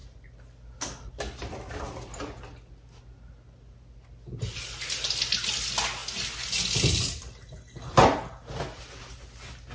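Kitchen sink tap running for about three seconds, starting about four and a half seconds in, followed shortly after it stops by a single sharp knock.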